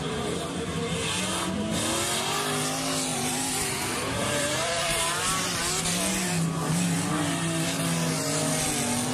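A pack of stock cars racing past at close range, several engines revving up and down over one another.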